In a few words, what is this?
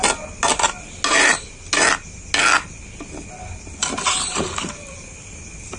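kitchen utensils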